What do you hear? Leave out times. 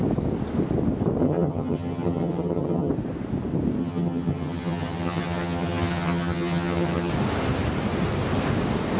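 Wind buffeting the microphone and water rushing past a moving river boat, with the boat's engine running low underneath.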